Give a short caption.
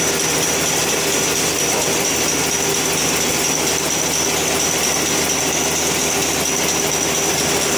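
Napkin-making machinery running steadily: a continuous mechanical hum with a high, steady whine over it.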